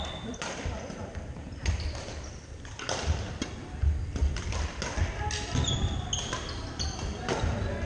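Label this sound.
badminton rackets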